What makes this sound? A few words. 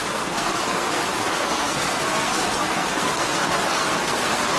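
rain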